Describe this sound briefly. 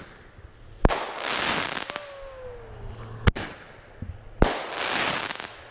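Consumer aerial firework shells being fired and bursting.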